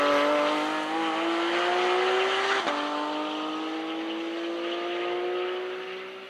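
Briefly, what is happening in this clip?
Race car engine accelerating hard on track, its pitch climbing steadily.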